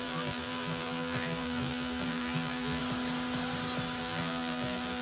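CNC router spindle and dust extraction running steadily with an even whine while routing plywood, with brief hissing twice about three and four seconds in.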